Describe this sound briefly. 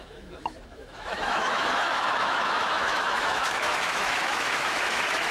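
Studio audience applause.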